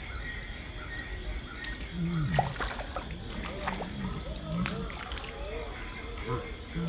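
Steady high-pitched insect drone over the water. A few sharp splashes and plops come in the middle as fish strike at the surface.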